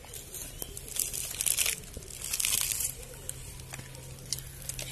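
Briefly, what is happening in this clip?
Dry palm fronds and twigs crackling and rustling as a freshly lit wood fire catches, in irregular bursts with a few sharp snaps.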